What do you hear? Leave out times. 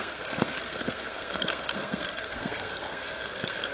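Quarter horse's hooves loping on soft arena dirt.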